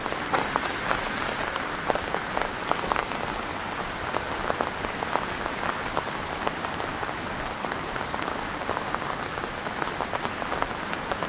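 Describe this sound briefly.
Steady rain falling and splashing on hard surfaces, an even hiss dotted with many small drop ticks.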